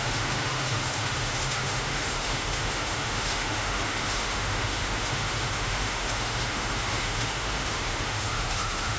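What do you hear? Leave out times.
Steady rain falling on tree foliage, a continuous hiss of rain with a dense patter of individual drops.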